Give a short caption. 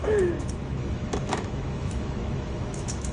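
A few small sharp clicks and taps.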